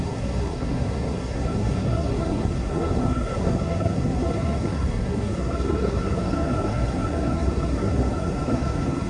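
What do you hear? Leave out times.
Helicopter engine and rotor running steadily, heard inside the cabin.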